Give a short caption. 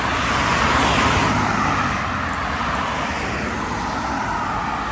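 A road vehicle passing.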